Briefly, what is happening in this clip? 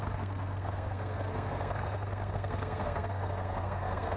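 A single-engine light aircraft's piston engine and propeller running steadily at low taxi power, heard inside the cockpit.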